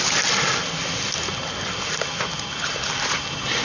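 Rustling and scuffing in dry leaf litter and pine needles on the forest floor, with scattered light clicks, as someone moves and kneels beside a body lying on a boulder.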